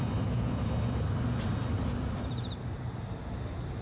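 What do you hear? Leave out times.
Low steady rumble of a locomotive-hauled electric train standing at a platform, with faint insect ticks.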